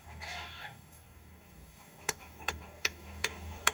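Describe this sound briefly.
Chickens clucking and crowing in the background at intervals.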